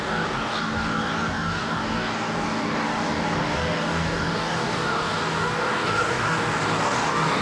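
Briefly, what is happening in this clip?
Road traffic.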